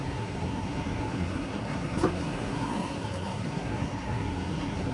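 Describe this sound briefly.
Chef's knife slicing pickled radish on a wooden cutting board.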